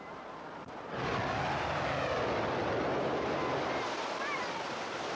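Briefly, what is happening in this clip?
Ocean surf.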